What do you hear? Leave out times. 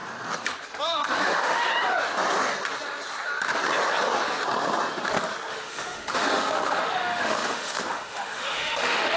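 Skateboard wheels rolling on concrete, with sharp clacks and slaps of boards popping and landing.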